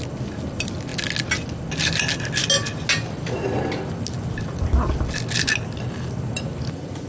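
Knives and forks clinking and scraping on ceramic plates as a salad is cut and eaten: scattered light clinks, a cluster in the middle and a few more about five seconds in.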